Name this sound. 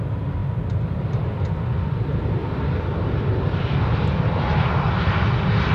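jet engine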